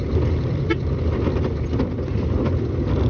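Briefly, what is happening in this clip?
Steady low rumble of a vehicle's engine and road noise heard from inside its cabin while driving.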